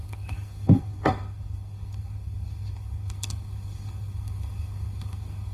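Laptop keyboard typing, faint scattered keystroke clicks over a steady low hum. About half a second in come two sharp, loud knocks a third of a second apart, the loudest sounds present.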